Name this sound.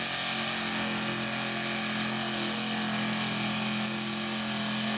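truck engine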